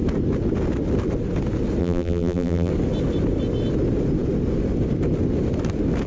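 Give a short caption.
Heavy wind rushing and buffeting over a body-mounted camera microphone while riding a Yamaha Aerox 155 scooter at speed, with its single-cylinder engine running underneath the wind noise.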